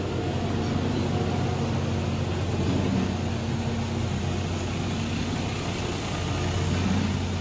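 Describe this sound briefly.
Diesel engine of a Mercedes-Benz concrete mixer truck running steadily at idle, a deep even hum.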